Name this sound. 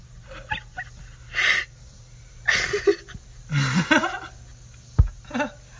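laughter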